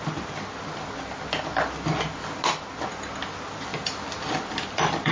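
Light plastic clicks and small knocks as the back panel of a foot pedal is fitted back on by hand: a few scattered clicks, the sharpest about two and a half seconds in, and a short cluster near the end.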